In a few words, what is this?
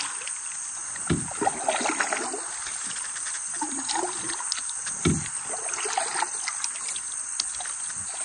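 kayak paddle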